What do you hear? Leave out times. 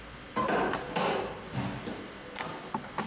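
Handling noises.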